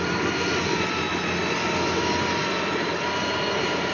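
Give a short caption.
Tracked Kubota combine harvester travelling loaded across a harvested rice field.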